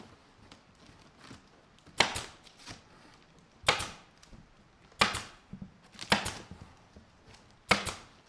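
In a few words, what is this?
staple gun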